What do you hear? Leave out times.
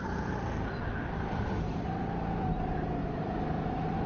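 Go-kart engine running hard under the driver's seat, its pitch rising and falling over and over as the kart speeds up along the straights and slows for the corners.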